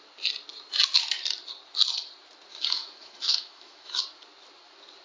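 Crunching of crisp fried papad sticks being bitten and chewed: a string of about seven sharp crunches, one every half second or so, stopping after about four seconds.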